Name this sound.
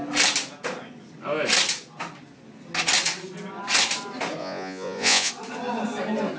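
airsoft rifle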